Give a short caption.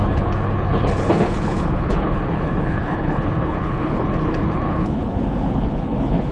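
Inside the passenger car of a JR Shikoku 2000 series diesel tilting express running: steady engine drone and rail rumble.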